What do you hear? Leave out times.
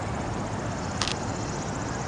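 Steady outdoor background noise.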